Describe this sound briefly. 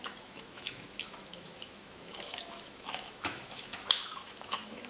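Close-miked eating by hand: chewing and wet mouth smacks on rice and fish curry, with irregular sharp clicks and the squish of fingers working rice on a steel plate.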